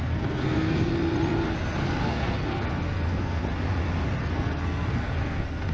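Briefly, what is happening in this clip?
BMW GS motorcycle engine running steadily while riding, a low drone under constant wind and road noise.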